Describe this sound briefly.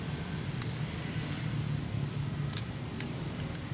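A steady low hum, with a thin high whine above it and a few sharp clicks scattered through it.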